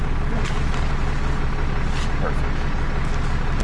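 Tow truck's engine idling steadily, a low even hum, with a few light clicks over it.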